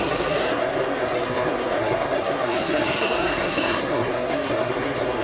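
Rigel Systems nFocus electric focuser motor driving a GSO Crayford focuser's drawtube under a full load. It whines in two short runs, one stopping about half a second in and one lasting about a second near the middle, over a steady background hum.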